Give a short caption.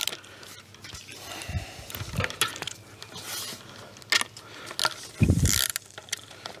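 Ratchet wrench clicking in short runs as a nut is tightened onto a bolt through the 2x6 boards of a homemade fence stretcher. There is a single dull bump late on.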